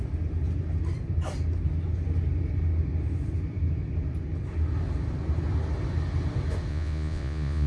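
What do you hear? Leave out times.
Passenger train running at speed, heard from inside the carriage: a steady low rumble of the rolling train with faint scattered clicks.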